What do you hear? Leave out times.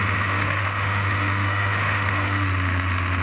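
Small fixed-wing UAV's engine and propeller running steadily in flight, heard from an onboard camera with airflow rushing past.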